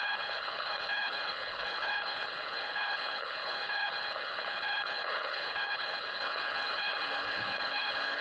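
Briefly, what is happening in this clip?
Icom IC-R20 receiver in AM mode near 1.7 MHz giving out hiss with a steady buzzing tone and its overtones. This is the unidentified strange signal on the 160 m band. Static crackles break through about half a dozen times.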